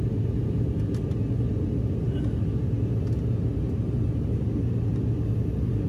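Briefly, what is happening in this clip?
Steady low rumble of an airliner's engines and rushing air, heard inside the passenger cabin, with a few faint clicks.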